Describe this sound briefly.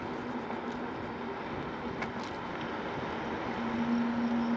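Segway Ninebot Max G2 electric scooter ridden over a coarse paved path.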